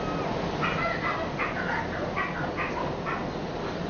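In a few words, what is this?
dog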